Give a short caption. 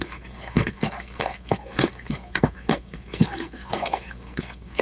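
Metal fork whipping a thick creamy mixture in a plastic mixing bowl.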